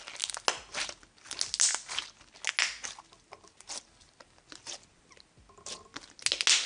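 Thick, cream-cheese-textured slime with small beads being stretched and pressed by hand, giving clusters of sharp crackling pops. The loudest come about two seconds in and again near the end.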